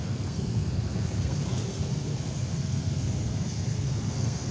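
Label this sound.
road traffic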